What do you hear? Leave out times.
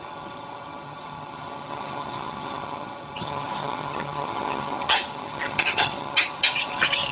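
A rusty steel Estwing hatchet and its leather sheath handled on a metal workbench: a run of light knocks and clicks.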